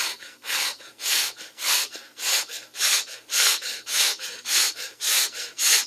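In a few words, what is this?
breathing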